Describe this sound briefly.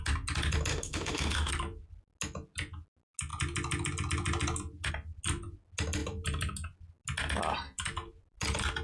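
Computer keyboard typing: quick runs of keystrokes in bursts, broken by short pauses.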